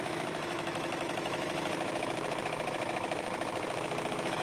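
Chaika 142M household sewing machine driven by its new electric motor and belt, starting up and running steadily at speed while stitching a test seam.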